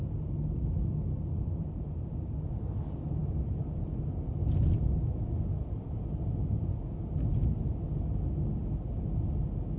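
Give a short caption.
Steady low rumble of a car driving at road speed, heard inside the cabin: road and engine noise, with a few brief louder bumps.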